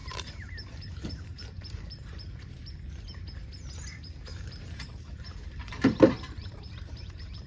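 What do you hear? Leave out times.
Gray langurs feeding at boxes of fruit: scattered small clicks and rustles of handling.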